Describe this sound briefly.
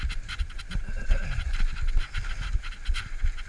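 Mountain bike ridden fast down a leaf-covered dirt trail, heard from a rider-mounted action camera: steady deep wind and bump rumble on the microphone, tyres rustling over dry leaves, and constant rattling clicks from the bike over rough ground.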